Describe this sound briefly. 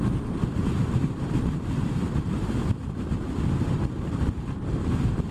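Sport-touring motorcycle cruising steadily at freeway speed: a dense rush of wind over the camera's microphone, with the engine's steady low hum underneath.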